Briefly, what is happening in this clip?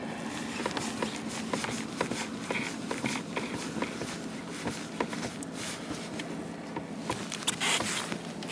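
A motorboat passing close by.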